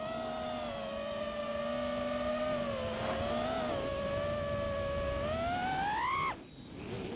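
Racing quadcopter's brushless motors whining, the pitch steady and then climbing about six seconds in. The whine cuts out abruptly for about a second, then winds back up near the end.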